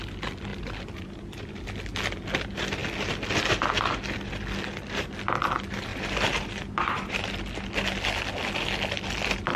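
Small clear plastic bag of sunshade mounting clips crinkling and rustling in fits as it is opened and handled by hand, with a few sharp clicks.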